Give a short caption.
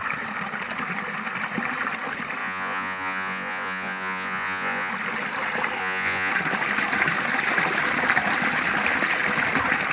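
Spring water pouring from spouts in a concrete fountain and splashing into the stone basin below.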